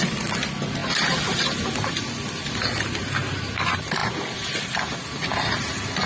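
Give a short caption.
Blue crabs frying in hot oil and sauce in a wok, a steady sizzle with scattered pops.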